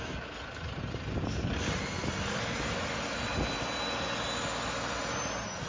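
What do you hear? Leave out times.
Diesel engine of a self-loading concrete pan mixer running steadily.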